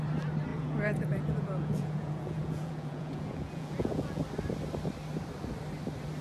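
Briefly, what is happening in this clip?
Steady low hum of a cruise ship's machinery on an open deck, with wind noise on the microphone and indistinct voices in the background.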